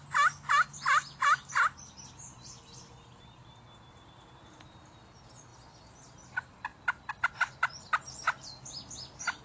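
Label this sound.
turkey call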